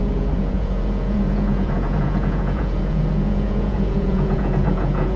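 Steady low rumble and hum inside a submarine dark-ride vehicle's cabin, with held tones that come and go over it.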